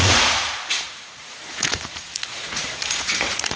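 A bathroom vanity cabinet door shut with one sharp knock right at the start, followed by a few faint clicks and taps.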